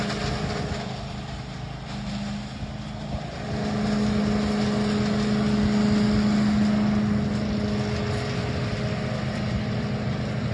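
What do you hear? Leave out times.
Billy Goat DL1801 truck-mounted debris loader running steadily.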